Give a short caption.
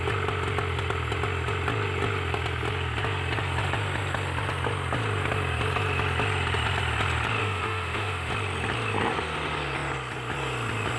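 A 1999 Mariner 40 hp two-stroke outboard engine runs at a steady idle.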